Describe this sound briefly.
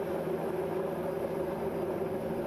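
Steady engine drone of the aircraft in flight, heard from on board: an even hum made of several constant tones.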